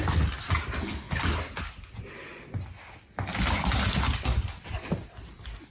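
Claws of a basenji and a boxer puppy clicking and scrabbling on a tile floor as the two dogs play, in irregular flurries. It eases off about one and a half seconds in, then a sudden louder flurry starts about a second and a half later.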